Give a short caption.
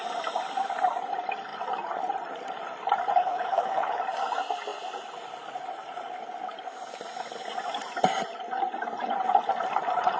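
Scuba diver breathing through a regulator, heard underwater.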